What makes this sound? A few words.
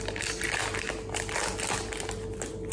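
candy wrapper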